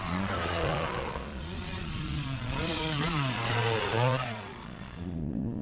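Youth dirt bike engines revving as riders pass one after another, the pitch climbing and falling with each throttle change. The loudest pass comes about two and a half to four seconds in.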